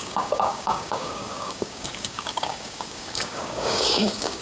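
Close-miked chewing of crispy fried cheese pork cutlet, with a run of sharp crunchy clicks in the first second, then a fresh crunching bite into the breaded crust about four seconds in.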